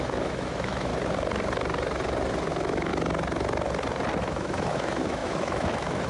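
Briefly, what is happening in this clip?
Bell 430 helicopter's twin turbine engines and four-blade main rotor running steadily.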